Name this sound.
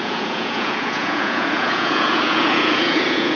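engine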